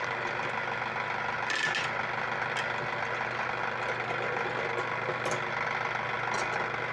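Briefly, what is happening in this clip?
American Flyer oil drum loader accessory running, its motorised forklift mechanism making a steady buzz with an occasional sharp click.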